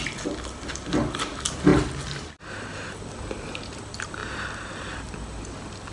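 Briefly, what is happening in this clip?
Close-up chewing of crunchy deep-fried pork larb balls: crisp crunches and mouth sounds.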